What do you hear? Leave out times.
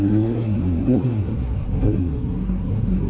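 Motorcycle engine pulling away.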